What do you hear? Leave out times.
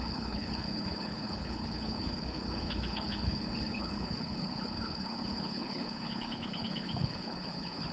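Steady, high-pitched insect chorus.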